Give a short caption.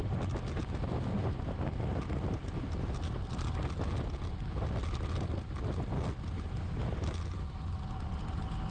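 Wind buffeting the microphone of a bicycle-mounted action camera while riding fast in a criterium, a steady low rumble mixed with road and tyre noise.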